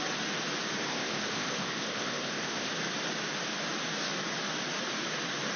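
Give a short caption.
Steady, even hiss of a large indoor shopping-mall hall's background noise, with no voices standing out.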